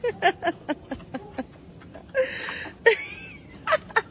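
A person laughing in short breathy bursts, a quick string of chuckles with a longer wheezy laugh a little past the middle.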